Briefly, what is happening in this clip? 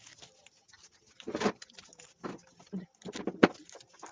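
Dry comb cells crackling and a plastic bag rustling as fingers break open the bee comb and pick out the larvae: many small irregular crackles.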